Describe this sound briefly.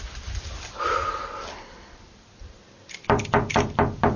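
Knocking on a door.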